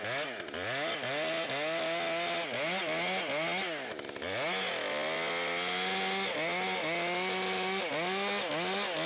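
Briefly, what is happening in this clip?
Two-stroke chainsaw, freshly sharpened with a new method, running at high revs and cutting wood. Its pitch keeps sagging and climbing as the chain loads up in the cut and frees again.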